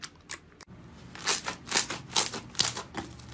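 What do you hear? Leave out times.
Hand-worked slime popping and clicking as trapped air is squeezed out.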